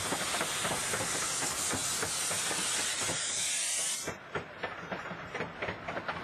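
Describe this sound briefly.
Narrow-gauge steam train running, its wheels clattering over the rail joints.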